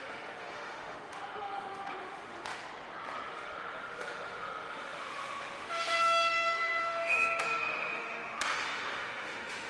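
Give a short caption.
Youth ice hockey being played in an echoing arena: shouting voices, with sticks and puck knocking on the ice and boards.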